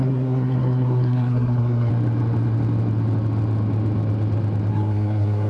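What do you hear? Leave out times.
Suzuki GSX750F inline-four running through a straight-through exhaust with no muffler, heard from on the moving bike.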